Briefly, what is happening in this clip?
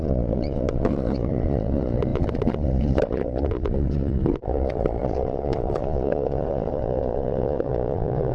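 Skateboard wheels rolling on concrete with a steady roar, broken by frequent sharp clacks of the board's tail popping and landing.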